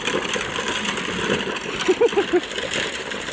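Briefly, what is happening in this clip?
Steady rough rumble of a low kid's trike's wheels rolling on asphalt.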